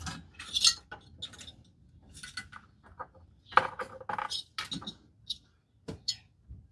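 Irregular small clicks, taps and rustles of hands fitting the rubber boot back over a diesel heater's glow plug and handling its wires and plastic housing parts.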